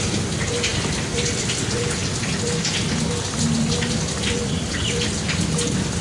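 Steady patter of water drops: many small, irregular ticks over a soft hiss.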